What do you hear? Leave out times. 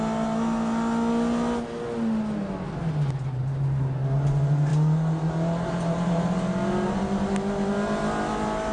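In-car sound of a VW Lupo race car's engine driven hard: the revs fall under braking for a slow corner.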